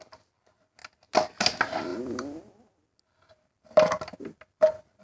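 Handling noise of a motorized-bicycle carburetor being fitted back together: scattered clicks and knocks of its metal parts, with a short scraping rasp about one and a half seconds in and a few louder knocks near the end.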